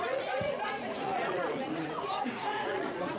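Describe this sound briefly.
Several voices talking and calling out over one another in a continuous babble of chatter, with no single voice clear.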